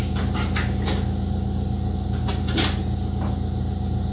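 Light, scattered knocks and clatter of kitchen drawers, cupboards and utensils as a spatula is searched for, about half a dozen short clicks over a steady low hum.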